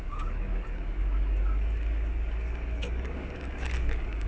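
Steady road and engine rumble of a car driving on a wet road, heard from inside the cabin through a dashcam microphone, with a few faint clicks about three and four seconds in.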